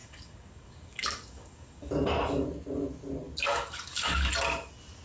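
Water poured from a steel vessel into a plastic measuring cup, then the cupful poured into a steel pot of rice-flour batter, in a few short splashing pours.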